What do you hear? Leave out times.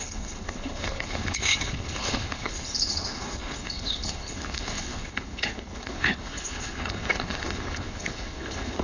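Forks clinking and scraping on plates in a few sharp clicks, with short bird chirps now and then over a low steady outdoor background.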